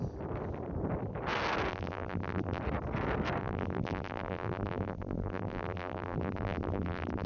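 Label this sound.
wind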